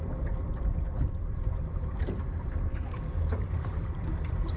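Boat motor idling in a steady low rumble, with wind on the microphone.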